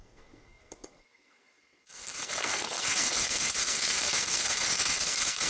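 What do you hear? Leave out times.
Manual chain hoist being hauled by its hand chain.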